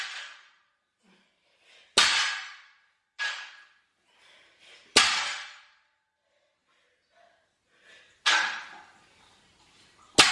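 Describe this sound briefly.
A 200 lb barbell loaded with iron plates is set down on a rubber gym floor at each deadlift rep.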